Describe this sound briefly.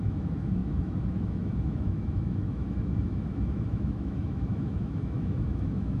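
Boeing 767-300ER's two Pratt & Whitney PW4060 turbofans at climb thrust just after takeoff, heard inside the cabin over the wing: a loud, steady, deep rush of engine and air noise with a faint high whine above it.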